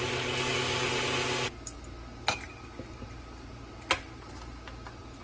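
A small electric motor whirs steadily and cuts off suddenly after about a second and a half. Then ice cubes are twisted out of a plastic ice cube tray, giving two sharp clicks a second and a half apart.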